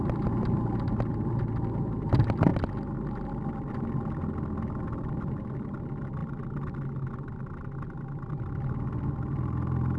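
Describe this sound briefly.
Motorcycle engine running steadily under way, with road noise, heard from the moving bike.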